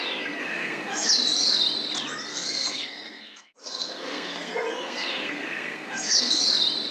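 Several songbirds chirping and whistling together, a roughly four-second stretch of birdsong heard twice in a row. Each pass carries a sharp rising whistle about one and a half seconds in, the loudest call.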